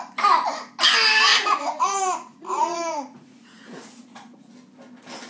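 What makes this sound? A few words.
baby laughter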